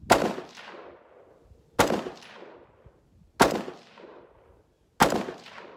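Short-barrelled AR-15 with a 10.5-inch 5.56 upper firing four single shots about a second and a half apart. Each is a sharp crack followed by an echo that dies away.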